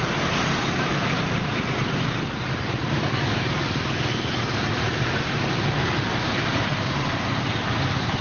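Steady street traffic noise, mostly motorbike engines running along the road close by.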